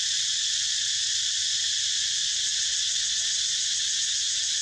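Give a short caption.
Steady, high-pitched chorus of insects, an unbroken drone that holds at the same loudness throughout.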